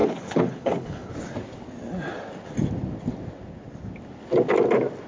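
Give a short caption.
Knocks and thumps from a small metal jon boat's hull as it is handled and bumps along the bank.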